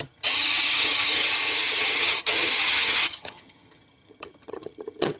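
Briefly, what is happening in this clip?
Small Ryobi cordless screwdriver driving screws into a plastic hopper case.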